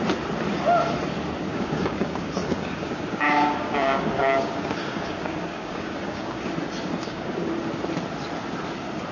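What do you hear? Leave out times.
Steady outdoor background noise.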